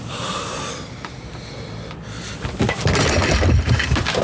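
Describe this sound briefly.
An office window being forced open.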